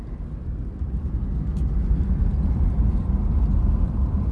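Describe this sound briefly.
Car driving along a highway, heard from inside the cabin: a steady low rumble of engine and road noise.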